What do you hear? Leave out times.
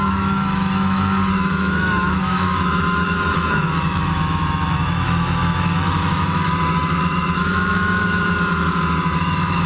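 DJI Phantom quadcopter's electric motors and propellers whirring steadily, heard close up from the camera mounted on the drone.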